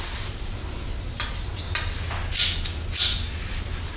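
A pocket lighter being struck several times: sharp scraping clicks of the flint wheel, the two loudest just past halfway and about three seconds in, the lighter catching to heat solder on the wire joints. A low steady hum runs underneath.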